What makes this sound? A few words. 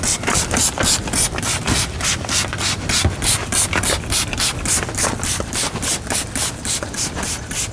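spray bottle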